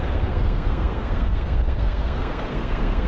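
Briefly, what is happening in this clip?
Heavy rain pouring down.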